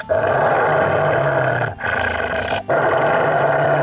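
Rottweiler growling with teeth bared: three long, rough growls broken by two short pauses.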